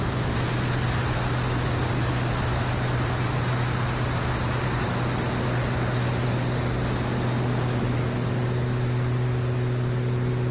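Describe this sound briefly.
Single-engine aerobatic propeller plane in flight.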